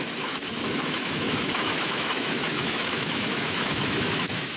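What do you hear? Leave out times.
Heavy rain pouring down in a steady, dense hiss.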